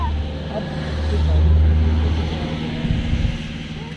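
A low steady rumble that swells to its loudest about two seconds in and eases off near the end, with faint voices over it.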